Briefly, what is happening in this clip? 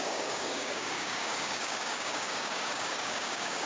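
Rushing water of a mountain stream and waterfall: a steady, unbroken hiss.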